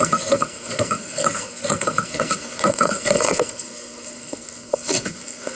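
Small metal clicks, taps and scrapes as a steel arbor shaft is worked into a motorcycle Evo engine flywheel on a workbench, with a cluster of sharper knocks a little after two and a half seconds in.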